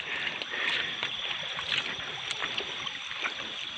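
Shallow river water running over rocks, with a few short splashes or knocks as someone wades through it.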